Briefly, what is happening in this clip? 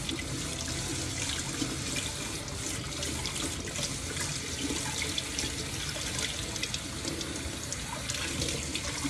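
Kitchen sink tap running steadily, the water splashing over hair being rinsed and washed under it.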